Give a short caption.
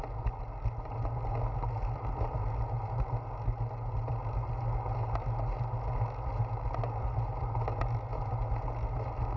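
Steady wind noise on a handlebar-mounted GoPro Hero 4's microphone while cycling, mixed with the rumble of bicycle tyres on a concrete path.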